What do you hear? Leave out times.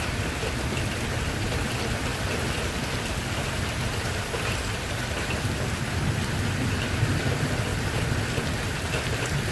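Steady rain falling during a thunderstorm, with a low rumble of thunder underneath that swells and fades.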